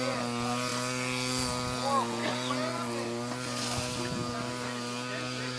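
Radio-control T-28 model airplane's engine running at a steady throttle overhead, one even drone that holds its pitch, with faint voices in the background.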